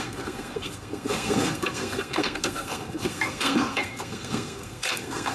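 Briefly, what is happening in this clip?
Irregular plastic clicks and rattles as a cable and its connector are fed through the opening under the housing of a printer's auto take-up reel unit, with a light handling rustle between them.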